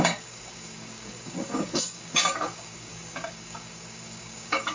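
A metal timing chain cover clinking and scraping against the front of a small-block Ford 302 as it is test-fitted by hand over a gear drive to check clearance: a few short, separate knocks, two of them close together about two seconds in, and one near the end.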